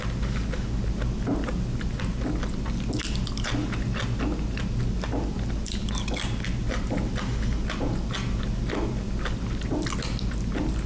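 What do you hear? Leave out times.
Close-up chewing and crunching of mouthfuls of som tam (spicy green papaya salad) with raw shrimp, lettuce and fresh vegetables. Many small crisp crunches run throughout, over a steady low hum.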